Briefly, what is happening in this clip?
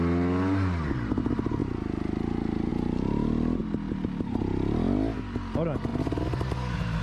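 Dirt bike engine revving up and down again and again as the rear tyre, packed with mud, spins for grip on a slick slope.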